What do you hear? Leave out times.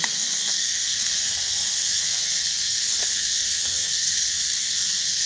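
Steady high-pitched drone of an outdoor insect chorus, unchanging throughout.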